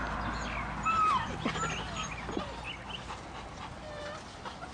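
Afghan hound puppies whimpering and yipping: a few short, high whines, one sliding down in pitch about a second in and others scattered over the next few seconds, with a couple of small clicks among them.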